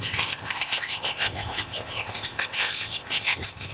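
Plastic Oreo biscuit wrapper crinkling as crushed biscuits are shaken out of it, a dense run of dry crackles and rustles.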